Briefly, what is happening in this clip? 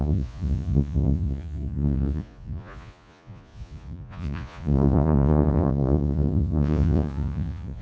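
Rushing noise of skis sliding over snow, coming in uneven surges.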